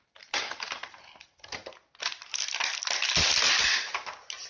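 Clear plastic blister packaging of a Mattel action figure being pulled apart and crushed by hand, crackling and crinkling in bursts, loudest about two and a half to three and a half seconds in. A sharp crack of the plastic comes about half a second in.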